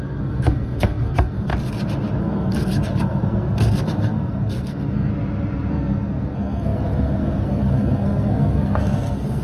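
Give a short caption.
A chef's knife chopping a leek on a plastic cutting board.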